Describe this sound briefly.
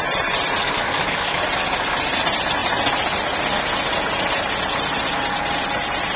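Steady, loud running noise of idling vehicle engines and traffic, unbroken throughout.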